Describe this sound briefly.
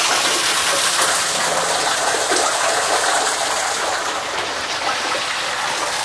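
Steady hiss of wet snow falling onto wet pavement, with three sharp single taps spread through it.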